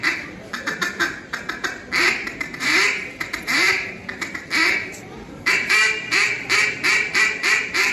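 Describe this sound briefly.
Hand-blown mallard duck call imitating a hen's quacks: spaced single quacks.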